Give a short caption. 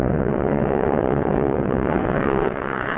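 F-15 Eagle fighter jets' twin Pratt & Whitney F100 turbofan engines at full takeoff power, a continuous jet roar. It starts loud as one jet climbs away.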